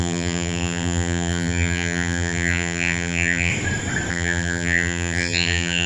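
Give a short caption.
Birds chirping outdoors.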